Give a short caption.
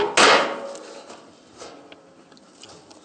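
Sheet-metal animal feeder handled and knocked together: a few light clicks and taps.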